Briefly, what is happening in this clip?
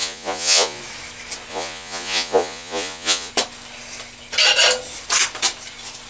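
Irregular metallic clinks and knocks as a steel clinch rim is handled on a metal wheel stand and clamped with locking pliers.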